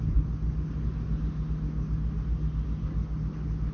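A steady low hum of room background noise, unchanging throughout.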